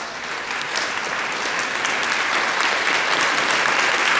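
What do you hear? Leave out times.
Audience applauding, the clapping building steadily louder.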